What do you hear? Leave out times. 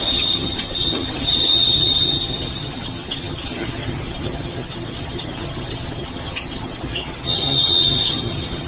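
Battered potato and cauliflower pakoras deep-frying in hot oil in an aluminium kadhai.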